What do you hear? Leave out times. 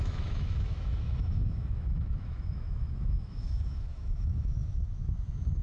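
Tatra 6x6 trial truck's engine running under load while crawling over rough ground.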